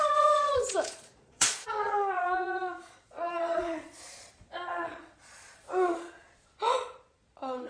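A boy's voice making a string of drawn-out wordless vocal sounds, each lasting about half a second to a second, with a sharp smack right at the start and another about a second and a half later.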